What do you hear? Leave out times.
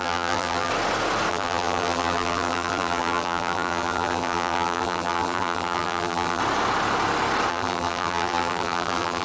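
International 4900 utility truck's engine idling steadily.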